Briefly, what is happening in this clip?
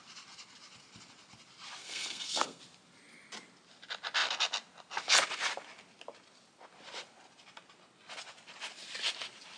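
Irregular short swishes and rustles of paper and thread as a soft-cover journal's chain stitch is sewn and pulled tight by hand, with quieter stretches between.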